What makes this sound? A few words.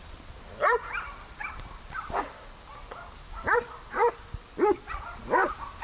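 dog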